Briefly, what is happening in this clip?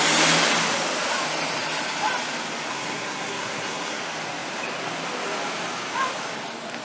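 Street traffic.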